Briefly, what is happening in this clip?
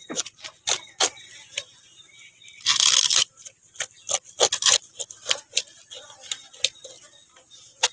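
Pomfret being scaled on an upright bonti blade: quick, dry scraping strokes in uneven runs.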